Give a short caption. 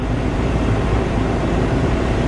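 Car driving.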